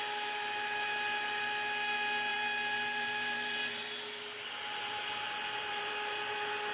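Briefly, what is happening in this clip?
CNC router spindle running at high speed.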